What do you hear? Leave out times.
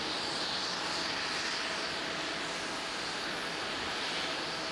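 Airbus A320neo airliner on final approach to landing, its jet engines giving a steady rushing noise with a faint steady whine.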